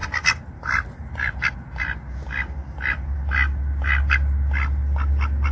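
Ducks quacking in a run of short, repeated calls, about two or three a second. A low steady rumble comes in underneath about halfway through.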